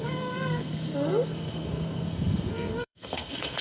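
Domestic cats meowing as they crowd together over fish: several short meows, one rising sharply, over a low steady drone. Just after three seconds the sound drops out briefly, followed by a few clicks.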